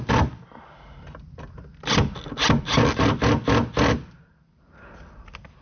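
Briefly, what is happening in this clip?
Cordless drill/driver driving a sun-visor screw home.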